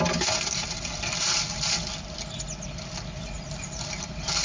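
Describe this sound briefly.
Blue tit and great tit moving about inside wooden nest boxes: scratching and rustling in the moss and feather nest material, with small knocks and wing flutters against the box walls.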